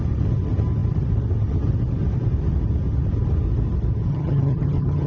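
Airliner passenger-cabin noise in flight: a loud, steady drone of engines and rushing air, heaviest in the low range, with a faint steady whine over it.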